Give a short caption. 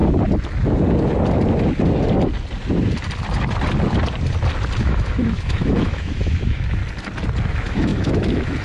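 Hardtail mountain bike rolling fast down rocky dirt singletrack: tyres crunching over dirt and stones, with the bike clattering and rattling over the bumps in a constant, loud stream of small impacts.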